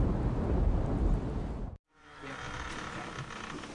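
Rumbling thunder with steady rain, fading over about two seconds and then cut off abruptly. After the cut, a quieter steady background hiss.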